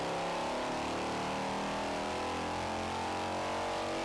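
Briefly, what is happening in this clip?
Harley-Davidson Milwaukee-Eight V-twin revving hard under load on a chassis dyno, its note climbing steadily in pitch.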